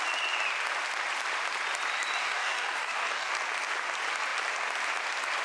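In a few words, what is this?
audience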